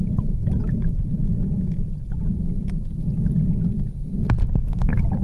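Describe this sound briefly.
Sound recorded underwater through a camera's waterproof housing: a steady muffled low rumble of water moving around the camera, with scattered faint clicks and taps.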